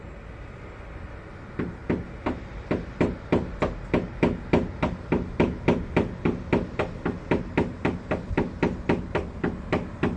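A fast, even series of knocks like hammer blows, about four strikes a second, some louder than others. The knocking starts about one and a half seconds in and stops shortly before the end.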